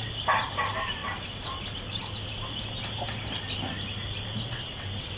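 Steady outdoor background: a faint, even chirring of insects such as crickets over a low steady hum, with a few faint ticks.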